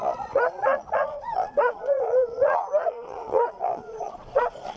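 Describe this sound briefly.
A pack of sled dogs barking, yipping and howling all at once, many voices overlapping without a break: the excited din of a team being harnessed for a run.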